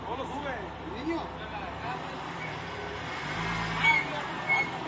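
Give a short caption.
Jeep Wrangler Rubicon engine revving in repeated rising and falling surges as the Jeep crawls over tree roots, its rear tyre hanging up on a root.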